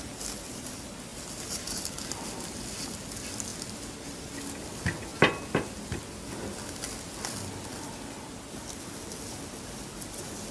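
Crisp, dry gamtae seaweed sheets crackling and rustling under fingers as rice is rolled up in them, with a few sharper clicks about halfway through.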